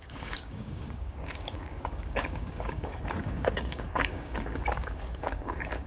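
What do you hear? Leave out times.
A person biting into and chewing a deep-fried wonton, with many small irregular crunches and mouth clicks.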